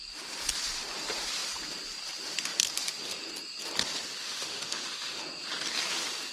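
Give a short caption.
Leafy tree branches rustling and knocking as they are grabbed and pulled by hand, in irregular swishes and sharp clicks. Underneath, a steady high-pitched insect drone.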